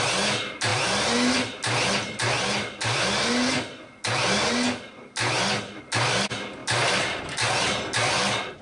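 Electric hoist jogged in short bursts, about twice a second, each burst starting with a rising whine, as it lifts an engine block on chains out of a homemade hot tank.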